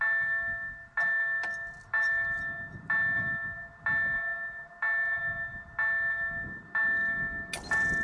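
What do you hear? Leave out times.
The noise of a passing train dies away.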